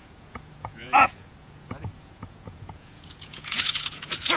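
A dog barks once, loud and short, about a second in, with another bark near the end and scattered rustling and clicks in between.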